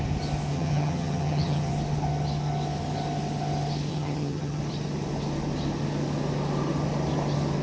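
Nankai 6000 series electric commuter train pulling away from the platform: rumbling running noise with a steady low hum, and a higher steady tone that stops about halfway through.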